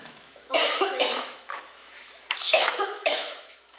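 A person coughing in two short bouts, each of two or three quick coughs, the second bout about two seconds after the first.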